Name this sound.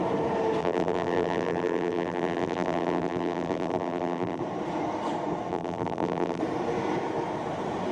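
train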